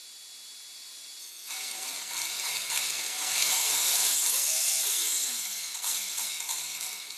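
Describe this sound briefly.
Brushless motor of a 1/10 RC drift car, driven by a Furitek SlideTech Pro ESC, revved in three bursts, its whine gliding up and down in pitch. In the quieter gaps between the revs the ESC's small cooling fan whirs.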